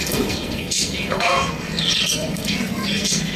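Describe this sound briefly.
Young roosters clucking softly now and then, among many short, high bird chirps throughout.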